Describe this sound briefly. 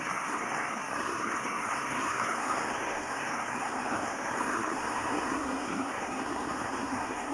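Caterpillar hydraulic excavator's diesel engine running steadily as the machine digs.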